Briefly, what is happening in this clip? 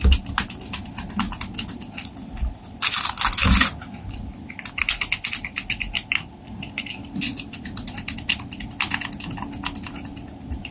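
Honest Locksmith Tools dimple rake scraping in and out of the keyway of a brass Fanal AS-50 dimple padlock: rapid fine metallic clicking and rattling as the rake passes over the pins, in spurts with short pauses.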